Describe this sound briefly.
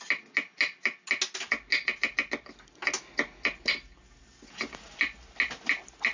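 A knife slicing a red bell pepper into thin strips on a wooden cutting board.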